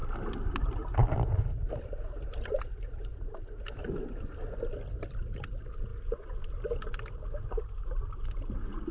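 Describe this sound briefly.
Muffled underwater sound from a snorkeler's submerged camera: a steady low rumble of moving water with scattered clicks and crackles throughout.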